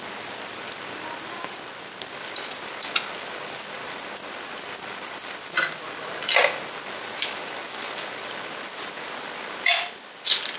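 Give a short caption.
Scattered handling noises of hands working on motorcycle parts.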